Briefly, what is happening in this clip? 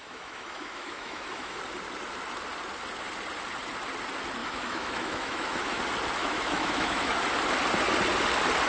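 Water splashing and running, as from a waterfall pouring into a pool.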